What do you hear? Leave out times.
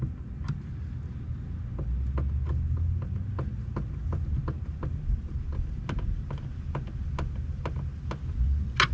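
Scattered light clicks and taps of hands and a screwdriver working on a car's plastic door panel around the inner door handle.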